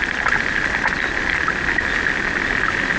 4 channel recording of little pond: hydrophones and small omni